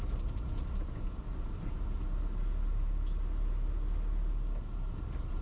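Car driving along a town street, heard from inside the cabin: a steady low rumble of engine and road noise.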